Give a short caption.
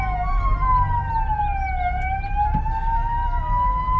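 Ambulance siren heard from inside the cab.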